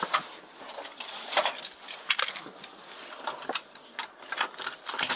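Rustling with a scatter of irregular clicks and knocks: a car seat belt being pulled across and buckled in the back seat of a patrol car.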